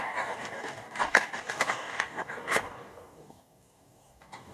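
A match struck and flaring, then several sharp clicks and clinks of metal as the Coleman 500 single-burner stove is lit and its generator is heated.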